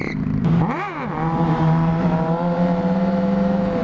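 Sport motorcycle engines: an idle at first, then a quick rev up and back down about a second in, followed by a steady engine note held at constant revs as the bikes ride along.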